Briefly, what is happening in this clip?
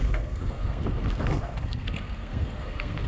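A mountain bike ridden fast over gravel and rough track: steady wind rumble on the microphone, with frequent rattles and knocks from the bike.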